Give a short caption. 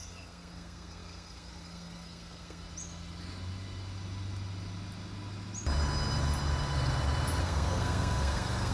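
Adelaide Metro 3000-class diesel railcar running with a steady low drone that slowly gets louder.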